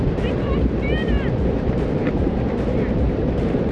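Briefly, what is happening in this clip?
A rock avalanche pouring down a snowy mountainside: a continuous deep rumble.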